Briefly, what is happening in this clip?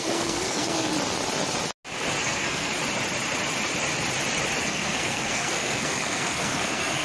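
Heavy rain with muddy stormwater runoff rushing and splashing down a slope in a steady torrent.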